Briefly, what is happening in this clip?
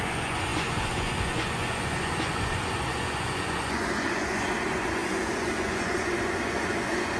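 A propane torch burning steadily, a constant loud rushing noise, as its flame heats the steel of a riding-mower deck so that the bent metal can be hammered back flat.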